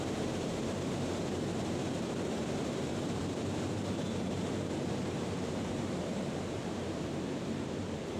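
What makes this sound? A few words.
ambient noise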